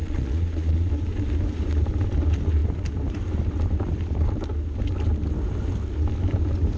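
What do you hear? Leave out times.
Mountain bike riding down a dirt single track: knobby tyres running over dirt and the bike rattling and clicking over bumps, under a steady low wind rumble on the microphone.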